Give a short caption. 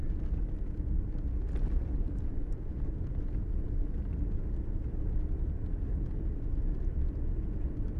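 Strong wind buffeting the microphone while cycling, a steady low rumble with no let-up.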